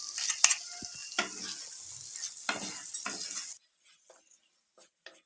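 Spatula stirring and scraping thick vegetable curry in a hot pan, with a steady sizzle under the strokes. The sizzle cuts off suddenly about three and a half seconds in, leaving a few quieter scrapes.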